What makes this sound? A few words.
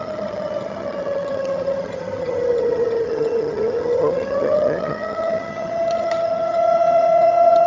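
warning siren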